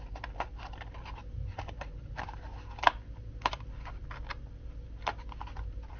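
Cardboard pieces being handled and pressed together by hand: irregular light taps, clicks and rustles, with a sharper click about three seconds in.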